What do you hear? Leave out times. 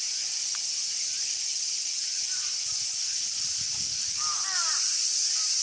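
Steady, loud high-pitched drone of a summer cicada chorus.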